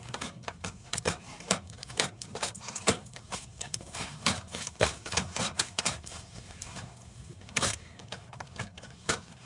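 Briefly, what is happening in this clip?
A dog's metal collar tags jingling and clinking irregularly as it paws and digs at dirt under a wire fence, with scraping of claws in the soil.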